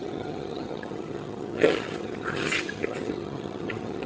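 Eating noises as a person works through corn on the cob from a seafood boil: one short, sharp, noisy mouth sound about halfway through, then a few smaller ones and little clicks, over a faint steady hum.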